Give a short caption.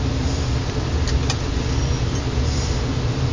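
Screwdriver backing small screws out of a plastic cordless-phone handset casing: a few scattered light clicks and ticks of metal on plastic, over a steady low background hum.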